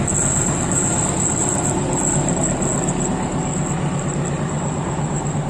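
Coaches of a passenger train rolling away on the rails, the wheel rumble fading steadily as the tail of the train moves off. A steady high insect buzz runs underneath.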